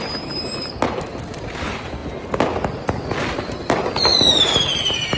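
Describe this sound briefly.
Fireworks and firecrackers going off close by in a street: repeated sharp bangs and crackling over a hiss of burning fireworks.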